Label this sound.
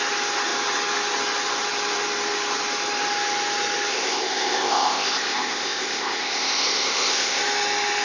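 vacuum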